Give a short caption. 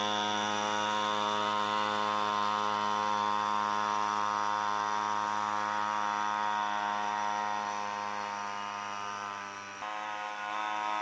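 Small two-stroke engine of a pocket dirt bike being started: a few short coughs and bursts.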